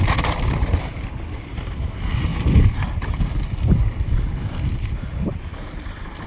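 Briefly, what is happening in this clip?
Wind rushing over a helmet camera's microphone as a Canyon Torque full-suspension mountain bike rolls fast down a gravel and dirt trail, its tyres rumbling and the bike rattling and knocking over bumps.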